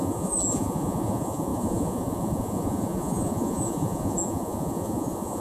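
Thin, very high-pitched calls of a goldcrest: a short falling note about half a second in, then several fainter short notes, over a steady low background rumble.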